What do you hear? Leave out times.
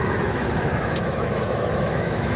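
Steady low roar of a propane burner under a large aluminium crawfish-boil pot at a rolling boil.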